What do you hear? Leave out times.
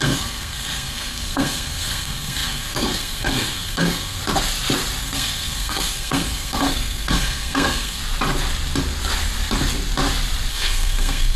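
Metal spatula scraping and clacking against a black wok as minced frog and chili paste are stir-fried, over a steady sizzle.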